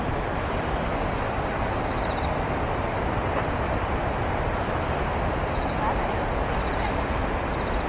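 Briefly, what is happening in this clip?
Night insects, crickets or similar, keeping up a steady high-pitched trilling from the grass, over a low steady rumble of background noise.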